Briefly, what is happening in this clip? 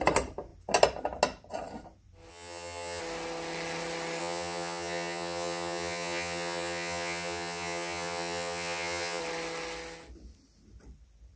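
A few loud sharp knocks.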